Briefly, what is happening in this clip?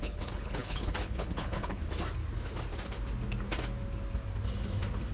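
Irregular sharp clicks and knocks of metal engine parts and tools being handled, over a steady low rumble.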